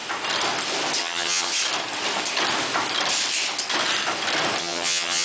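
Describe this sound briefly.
Bubble kraft bag making machine running with a loud, continuous clatter of quick, uneven knocks.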